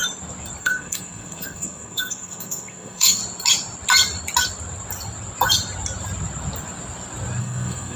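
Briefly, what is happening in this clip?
A metal spoon clinking and tapping against a bowl while noodles are eaten.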